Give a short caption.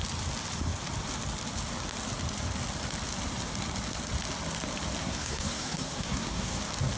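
Open fire crackling, with sharp pops scattered irregularly, over a steady sizzling hiss from sauced chicken breasts cooking on foil on the grill grate.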